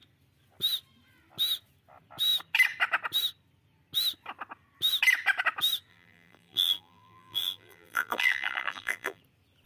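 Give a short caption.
Grey francolin (teetar) calling.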